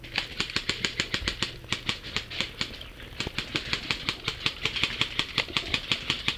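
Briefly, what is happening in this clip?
Airsoft guns firing in rapid full-auto strings.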